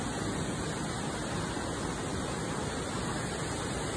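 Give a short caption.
Waterfall.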